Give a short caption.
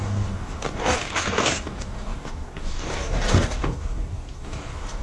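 Handling noise: a plastic bag and a cardboard drinks box crinkling and rustling as they are grabbed and moved.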